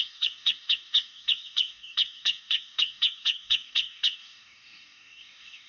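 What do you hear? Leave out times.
Wood sandpiper calling.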